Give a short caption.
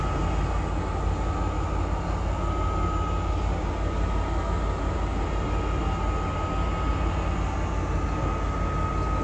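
A double-decker bus driving along, heard from inside on the upper deck.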